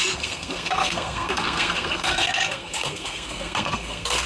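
A metal ladle stirring and knocking against a large stainless-steel pot of boiling water, making a series of sharp clanks and scrapes.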